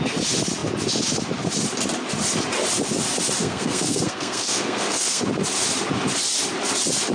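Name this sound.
spray gun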